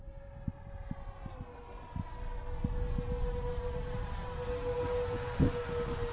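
Electric ducted fan of a 3D-printed F-14 Tomcat model jet in flight, a steady whine that dips slightly in pitch about one and a half seconds in and grows louder as it passes closer. A brief thump comes about five and a half seconds in.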